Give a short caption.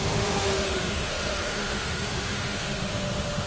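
Small camera drone hovering.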